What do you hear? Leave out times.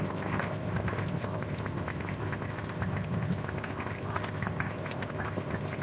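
Watery kohlrabi and potato curry boiling hard in a pan: a steady bubbling with many small pops, over a low steady hum.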